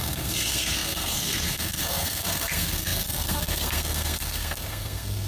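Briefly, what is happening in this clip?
Eggs frying in oil on a nonstick electric griddle.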